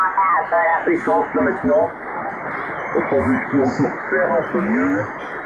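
A voice received off the air in lower sideband on the 40-metre amateur band through an RTL-SDR clone dongle, with narrow, band-limited radio speech and no highs above about 2 kHz over a steady hiss of band noise.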